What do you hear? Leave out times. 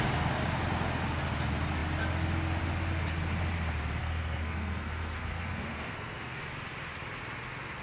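Loaded dump truck's diesel engine running steadily under load as it drives out of a shallow river onto gravel, over the rush of the river water.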